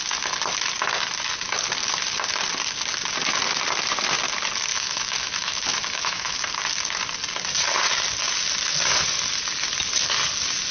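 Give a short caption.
Fried rice being stirred in a steel wok with a wooden spatula.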